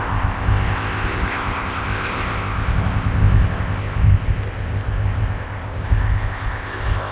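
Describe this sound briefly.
Jet engine noise from an Airbus A380-841's four Rolls-Royce Trent 900 turbofans: a loud, even roar with deep rumble.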